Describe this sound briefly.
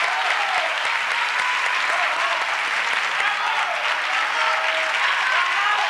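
Studio audience applauding steadily, with voices heard over the clapping.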